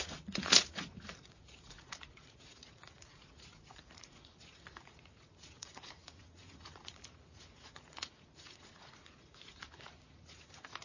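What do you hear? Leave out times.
Thick orange slime being poked, pressed and stretched by hand.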